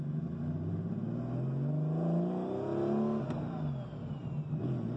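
Turbocharged Porsche 911 air-cooled flat-six accelerating hard, heard from inside the cabin. Its note rises for about three seconds, drops abruptly at a gear change with a click about three and a half seconds in, then starts climbing again near the end.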